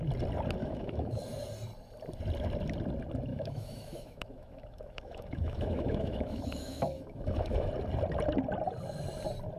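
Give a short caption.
A diver breathing through a diving regulator underwater.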